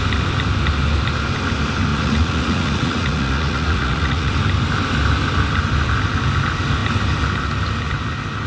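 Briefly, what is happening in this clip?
Wind rushing over an action camera's microphone on a moving motorcycle, with the bike's engine running steadily underneath.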